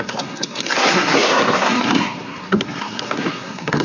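Hooked jack crevalle thrashing at the surface beside a kayak: water splashing, loudest for about a second and a half near the middle, with scattered small knocks.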